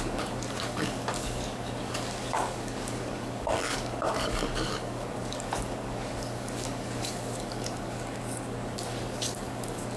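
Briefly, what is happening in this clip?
A kitchen knife mashing tofu on a wooden cutting board.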